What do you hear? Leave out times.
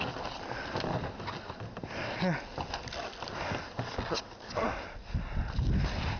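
Boots shuffling and crunching in snow, clothes rustling and scattered knocks and clicks from gear being handled.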